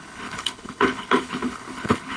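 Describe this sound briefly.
Small metal parts of an AR-15 lower receiver clicking and scraping as fingers work a spring-loaded front pivot pin and its detent into place. The clicks are irregular.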